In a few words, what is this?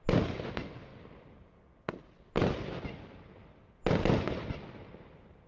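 fireworks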